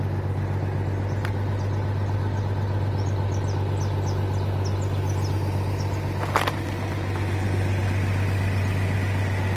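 Vehicle engine idling steadily, with a thin click about one and a half seconds in and a single sharp knock about six and a half seconds in.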